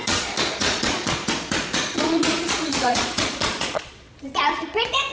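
An axe chopping repeatedly into cardboard on a hard floor, fast even blows at about four a second for about four seconds, then voices.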